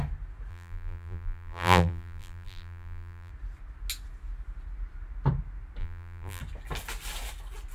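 Shrink wrap being cut and stripped off a cardboard trading-card hobby box by gloved hands: two handling thumps early, scattered small clicks and rubs, then a burst of plastic crinkling near the end as the wrap is pulled away.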